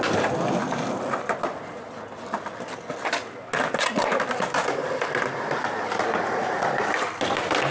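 Skateboard rolling on concrete, with a quieter stretch in the middle. From about three and a half seconds in comes a dense run of sharp clacks and snaps from boards hitting the ground and the bench.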